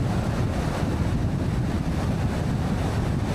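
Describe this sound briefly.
Steady road and wind noise from a car driving along a highway, a constant low rumble that holds even throughout.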